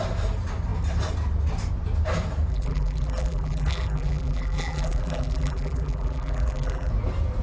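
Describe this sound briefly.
Ramen shop kitchen noise: a steady low rumble with frequent clinks and clatters of bowls and utensils from the open kitchen.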